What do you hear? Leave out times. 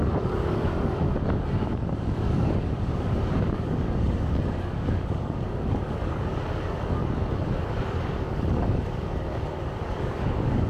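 Wind rushing over the microphone of a moving motor scooter, with the scooter's small engine running and street traffic underneath. The sound is steady throughout.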